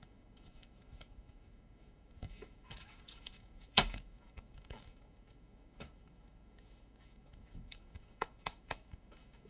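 Hands handling trading cards and their packaging: scattered soft rustles and clicks, with one sharp click about four seconds in and a few more near the end.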